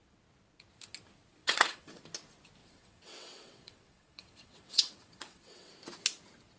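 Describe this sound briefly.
Screwdriver prying the casing off a small magnetic-mount antenna base: scattered clicks and scrapes, with a few sharp snaps as the case gives way.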